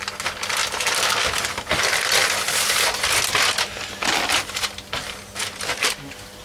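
Clear polythene kit bag crinkling and rustling as a stack of plastic model-kit sprues is slid out of it, in irregular bouts that die down near the end.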